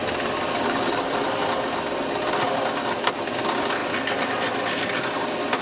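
Drill press running with a twist bit boring a clearance hole through a wooden block, a steady motor and cutting noise that stops near the end.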